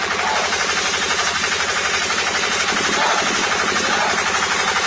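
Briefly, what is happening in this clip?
A loud, continuous rapid rattle of sharp impacts, running on without a break.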